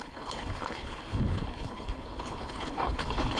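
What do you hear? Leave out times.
Hardtail mountain bike riding fast over a rocky trail.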